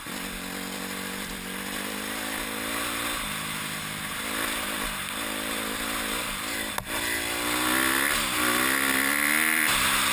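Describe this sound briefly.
Honda CRF150R's single-cylinder four-stroke dirt-bike engine under way, revving up and easing off again and again, with its pitch climbing in several strong pushes.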